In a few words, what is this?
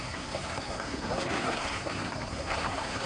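paddle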